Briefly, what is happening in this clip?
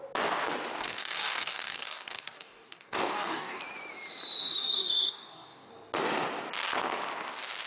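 A fireworks battery of 2-inch chrysanthemum shells firing.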